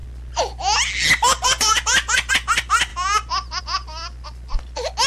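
A long run of high-pitched laughter, many quick 'ha's in a row, over a steady low hum.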